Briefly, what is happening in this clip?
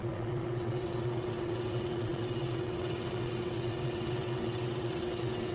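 PSI Turncrafter wood lathe running with a steady hum while a turning tool cuts into a spinning black walnut blank with a continuous hiss.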